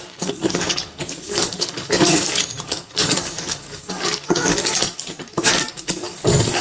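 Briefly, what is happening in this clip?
Wooden spatula stirring thick, wet semolina upma in a nonstick kadhai: faint, irregular scrapes and soft clicks against the pan.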